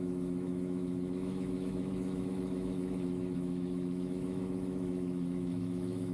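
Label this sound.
car engine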